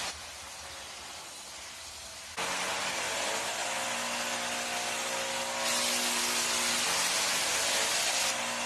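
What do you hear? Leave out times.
Road-repair machinery hissing and running, with the level jumping up and down abruptly several times.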